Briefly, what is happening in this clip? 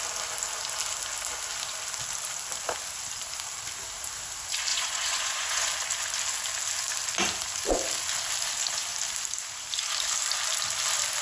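Small patties of egg-bound masala frying in shallow oil in a non-stick frying pan.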